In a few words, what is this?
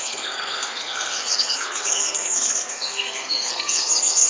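birds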